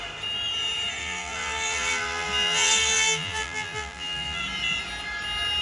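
Many car horns honking at once in slow street traffic, several held long and overlapping, over the rumble of passing engines: celebratory honking by fans after a win.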